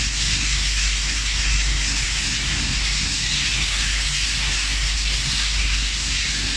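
Steady loud hiss of a powder-coating spray booth in use: air rushing through the hand spray gun and the booth's extraction, over a constant low machine hum.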